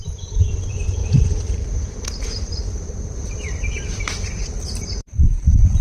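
Insects trilling steadily at a high pitch, with a few short bird chirps. From about five seconds in, irregular low bumps and rustling are heard close by.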